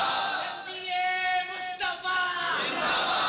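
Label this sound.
crowd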